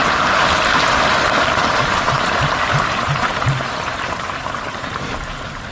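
Bacon fat, chopped bacon and bourbon simmering and sizzling in a stainless steel skillet as maple syrup is poured in. The sizzle fades steadily and has almost died away by the end.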